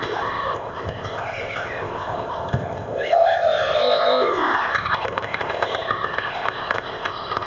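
Volleyball rally on a sport-court floor: sneakers squeaking, then about halfway a loud burst of shouting as the point ends, followed by a run of sharp hand claps.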